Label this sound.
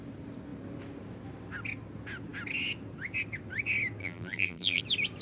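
bird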